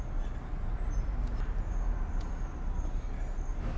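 Steady low background rumble, like room tone or distant traffic, with a few faint ticks.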